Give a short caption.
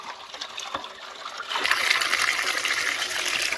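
Tap water pouring from a terracotta jug spout and splashing over eggplants being rinsed by hand in a clay basin.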